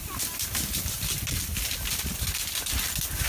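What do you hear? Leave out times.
A flock of sheep and goats feeding on fallen carob pods: many sharp crunching clicks of chewing and hooves on stony ground over a low rumble.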